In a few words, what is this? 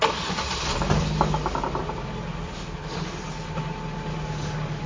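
car engine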